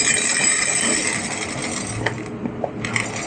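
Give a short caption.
Clinks and knocks of cups, saucers and barista tools at an espresso bar over a low steady hum.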